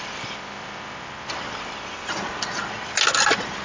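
Mostly quiet inside a car, then about three seconds in a short burst of clicks and rustling from a phone being handled and moved, with another click just before the end.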